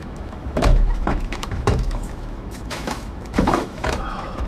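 A few sharp clicks and knocks with brief rustling: a trading-card box and its packs being handled and opened on a table.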